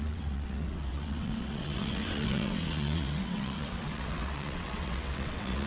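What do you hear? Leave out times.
City street traffic: cars and other vehicles driving by.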